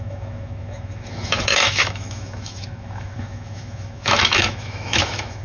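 Paper mask lifted off a card and set aside, with craft tools handled on a cutting mat: a sharp papery rustle about one and a half seconds in, another cluster of rustles a little past four seconds, and a smaller one just after.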